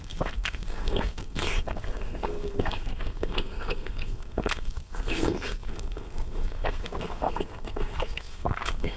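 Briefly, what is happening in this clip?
Close-miked biting and chewing of glazed fatty pork: a dense, irregular run of sharp mouth clicks and smacks.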